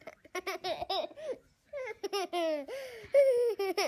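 Toddler laughing close to the microphone: two runs of high-pitched giggles with a short break about halfway through.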